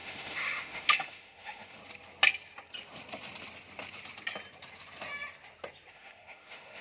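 Caged fowl clucking and calling in short repeated notes, with two sharp knocks about one and two and a half seconds in.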